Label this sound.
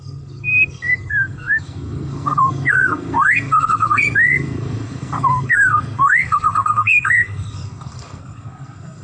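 songbird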